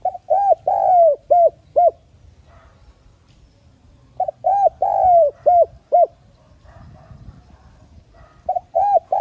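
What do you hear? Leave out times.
Spotted dove cooing.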